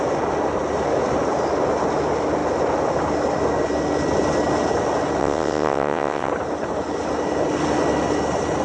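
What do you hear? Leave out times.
Yamaha 9.9 hp four-stroke outboard running under way, a steady hum over a constant rush of wind and water.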